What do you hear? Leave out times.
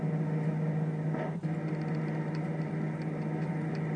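Steady machinery hum with a strong low tone and overtones, and faint light ticking over it.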